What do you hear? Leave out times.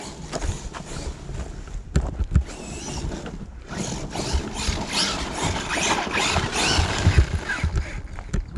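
Battery-powered radio-controlled car being driven over rough ground, its motor and tyres rattling and crackling and rising and falling in level.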